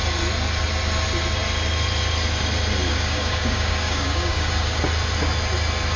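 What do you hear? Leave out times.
Steady background noise: a constant low hum under an even hiss, unchanging throughout.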